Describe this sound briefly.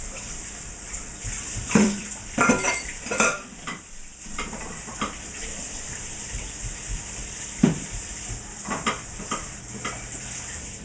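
Metal utensils and dishes clattering.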